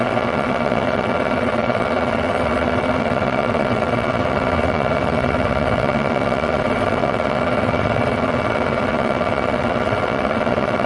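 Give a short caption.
Technicolor 810 8mm film-loop projector running: a steady mechanical hum and whirr from its motor and film transport.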